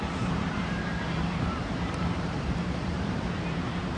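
Steady outdoor rumble of wind on the microphone, with faint distant voices.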